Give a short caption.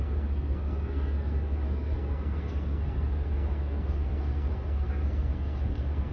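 Steady low rumble of downtown city ambience, with a faint thin steady hum over it.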